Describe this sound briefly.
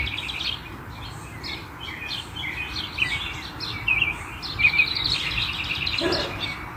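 Sparrows chirping: many short, faint calls with a few rapid trills, over a low background rumble.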